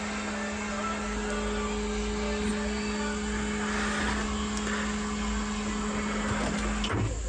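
A steady, even electrical hum from the school bus with its power switched on and the engine not yet started. The hum stops with one sharp click about seven seconds in.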